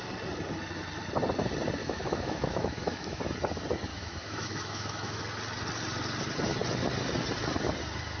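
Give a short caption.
Motorcycle running steadily on the road.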